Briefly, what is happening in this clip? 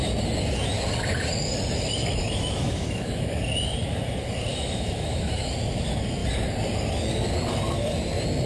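Electric radio-controlled cars racing round a track, their motors whining in short glides that rise and fall in pitch as they speed up and slow down.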